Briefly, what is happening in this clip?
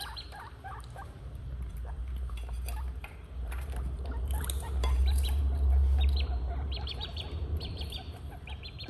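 A guinea pig and ducklings feeding from a bowl of grass: quick, busy nibbling and chewing clicks mixed with short high peeps from the ducklings.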